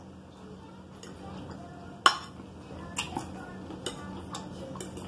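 Metal fork clinking and scraping against a ceramic salad bowl while picking up salad: several sharp clinks, the loudest about two seconds in, then a few lighter taps.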